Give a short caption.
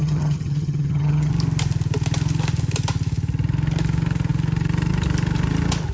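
ATV engine running under load.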